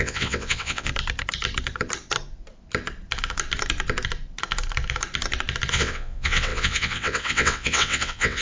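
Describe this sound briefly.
Fast, continuous typing on a Mechmini2 mechanical keyboard with lubed vintage Cherry MX Black linear switches, Sprit 63.5 g springs and a 1.5 mm brass plate. The keystrokes form a dense stream of clicks, broken by a few short pauses.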